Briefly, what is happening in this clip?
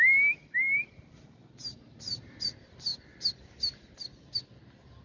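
A person whistling to a flock of flying pigeons: three loud rising whistles, one after another.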